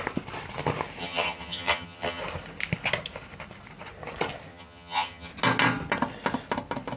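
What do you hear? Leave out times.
Cardboard burger box being opened and the burger handled and lifted out.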